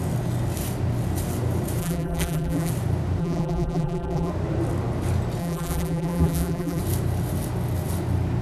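Aquarium gravel vacuum working underwater: a suction hose with a mesh-screened nozzle drawn over the gravel bed. It gives a steady low hum, with two stretches of crackling hiss, about half a second in and again about four and a half seconds in.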